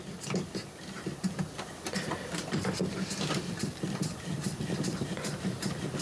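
A small inkjet printer's ink pump runs with a low steady hum and irregular ticking clicks, pushing ink so that the printhead bleeds.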